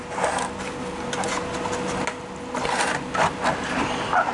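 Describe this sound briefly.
3D-printed plastic parts being handled and fitted together.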